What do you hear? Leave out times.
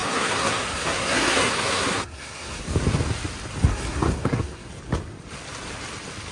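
Storm wind and rain beating on a tent, heard from inside as a loud, steady rush.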